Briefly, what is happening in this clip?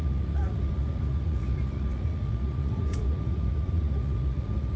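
Steady cabin noise inside an Embraer 175 airliner on approach: the low rumble of the jet engines and airflow, with a thin, steady high whine over it.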